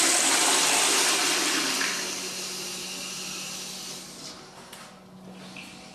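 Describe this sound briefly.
Commercial toilet with an exposed chrome flushometer valve flushing.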